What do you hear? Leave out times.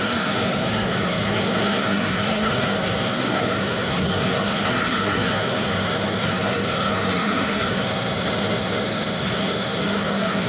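Hydraulic pump of an RC hydraulic mobile excavator, a scale Caterpillar M322D, running with a steady whine that wavers a little in pitch as the boom and arm move.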